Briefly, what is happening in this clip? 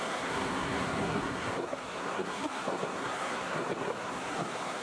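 A fire engine's motor running steadily under a constant rushing noise, with a low hum throughout.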